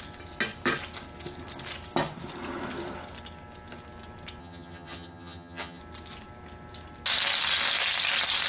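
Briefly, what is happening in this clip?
Flour-coated chicken breast frying in oil and butter in a stainless steel skillet.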